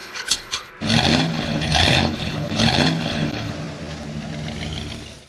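Three quick metallic clinks, then an engine revved in several surges, rising and falling in pitch, which stops abruptly near the end.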